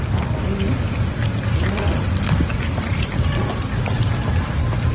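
Several cats chewing and smacking on cooked rice: many small, irregular clicks over a steady low rumble.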